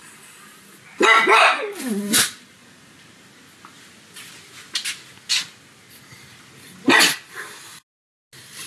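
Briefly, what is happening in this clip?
Pug barking in short, sharp single barks.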